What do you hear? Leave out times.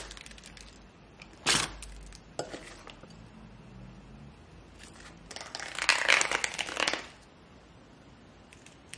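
Rustling and crinkling handling noises in several short bursts.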